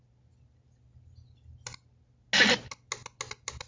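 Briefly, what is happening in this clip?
GoTo M300 car stereo tuning across the FM band: short bursts of static and snatches of stations cut in and out between silent gaps.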